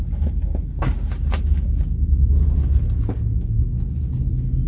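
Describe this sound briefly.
Scattered light clicks and rustles of hands working in a plastic bin of wood-shaving bedding as rat pups are set in one by one, over a low steady hum.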